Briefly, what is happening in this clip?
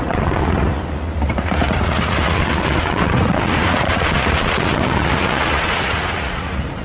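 Aerial fireworks going off: a rapid string of sharp bangs.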